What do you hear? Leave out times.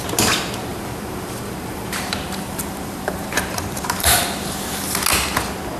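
Light scattered clicks of laptop keys being typed on, and sharper clicks from the laptop's DVD drive tray being handled.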